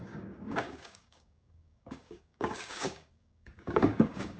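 Hands handling packaging: three short bursts of rustling and knocking, each a second or less.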